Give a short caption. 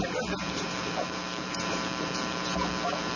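Steady electrical mains hum with a buzzy edge, broken a few times by brief, faint sounds.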